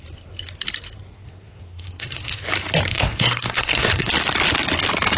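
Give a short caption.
Cardboard toy box being opened and the clear plastic bag around a die-cast Tomica toy crinkling and tearing. The rustling comes in two long spells, with a sharp click just before the first.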